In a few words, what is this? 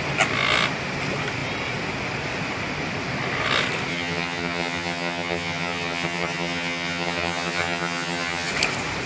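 waterbird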